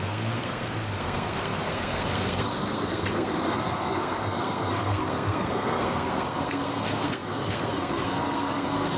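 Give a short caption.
Light-rail tram running round a tight curve, its wheels squealing on the rails in two high, steady tones over the rumble of the passing tram.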